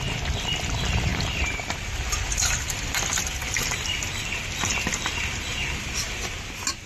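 A few sharp metal clinks and scrapes of a pan and serving spoon against a steel bowl as fish curry is poured in, over a low, steady background hiss.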